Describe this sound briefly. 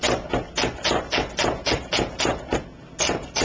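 Kitchen knife chopping celery stalks on a cutting board.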